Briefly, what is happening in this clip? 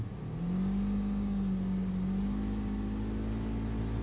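Vehicle engine running under way.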